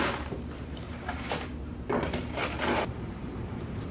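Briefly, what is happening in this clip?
A metal tool scraping and clanking as it works concrete, in several short bouts.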